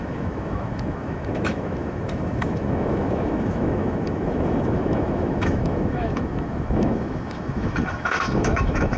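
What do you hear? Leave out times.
Outdoor ambience by open water: a low, uneven wind rumble on the microphone.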